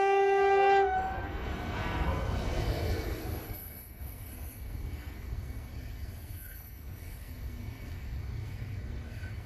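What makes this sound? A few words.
train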